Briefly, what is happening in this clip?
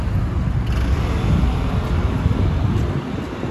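Low rumble of road traffic mixed with wind on the microphone.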